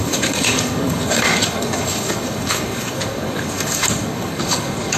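Tarot cards being gathered up and handled on a glass tabletop: faint, scattered soft clicks and slides of card, the sharpest about one and a half seconds in.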